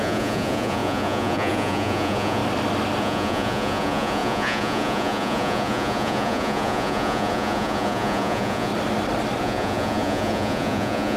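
Steady background hiss with a low electrical hum, broken by a couple of faint clicks about one and a half and four and a half seconds in.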